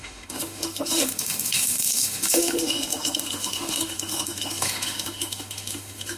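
A thin stream of water running from a gooseneck tap and splashing into a plastic cup below, starting about half a second in.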